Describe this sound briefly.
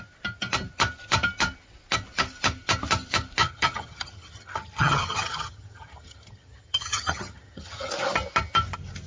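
Mason's trowel scraping and tapping on mortar and brick in quick runs of strokes, with a ringing metallic note.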